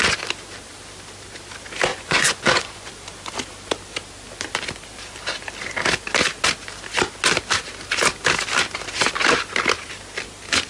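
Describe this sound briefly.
A deck of oracle cards shuffled by hand: papery snaps, slaps and flutters in irregular clusters, with short pauses between rounds.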